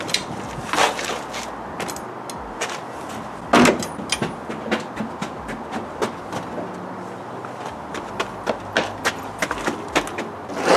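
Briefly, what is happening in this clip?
Irregular knocks, thumps and footsteps as a door is kicked and pushed with a foot instead of a hand.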